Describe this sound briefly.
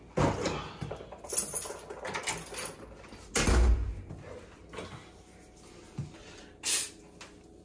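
Knocks and clicks of an entry door shutting and a case of cans being set down.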